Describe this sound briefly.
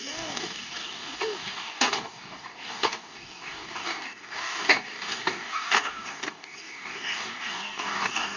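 Voices and scattered knocks and clatter from small RC cars crashing.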